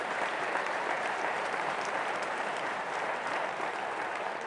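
Large audience applauding steadily, the clapping starting to die down at the end.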